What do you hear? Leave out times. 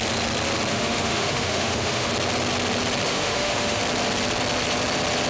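A loud engine running at a steady speed, its pitch creeping up slightly, over a dense hiss.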